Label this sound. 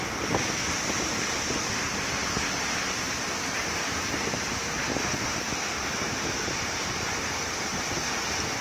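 dump truck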